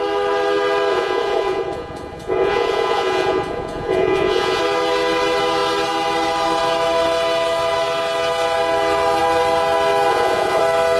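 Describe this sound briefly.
Diesel locomotive's multi-chime air horn blowing two long blasts, a short one and a final long one: the long-long-short-long grade-crossing signal.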